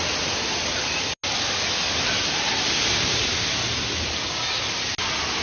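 Steady rush of water at an indoor water-play area: water running down the slides and pouring from a tipping bucket on the play structure. A brief gap of silence breaks it about one and a half seconds in.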